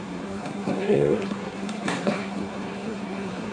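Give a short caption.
Hand-eating sounds: fingers working rice and roast chicken on a ceramic plate, with soft squishes and light clicks against the plate, over a steady electrical hum. A brief pitched sound.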